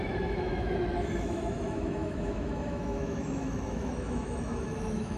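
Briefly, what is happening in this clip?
Taipei Metro Circular Line train running through the station, its traction motors whining in several tones that slide slowly down in pitch as it slows.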